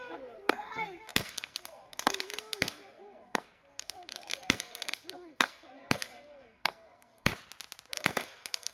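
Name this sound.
fireworks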